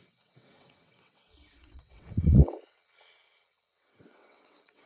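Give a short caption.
Footsteps and jostling of a hiker climbing a forest trail.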